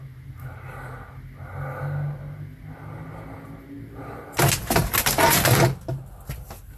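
Metal rattling and clattering as metal pieces are handled: a loud burst of dense clicks and rattles a little after halfway, lasting about a second and a half, over a faint steady hum.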